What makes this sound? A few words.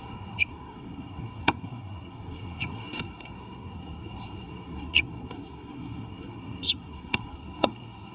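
bird feeding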